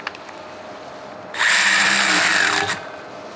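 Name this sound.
cordless screwdriver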